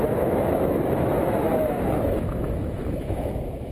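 Wind rushing over an action camera's microphone during a tandem paraglider flight: heavy, steady buffeting noise, dipping a little in the second half.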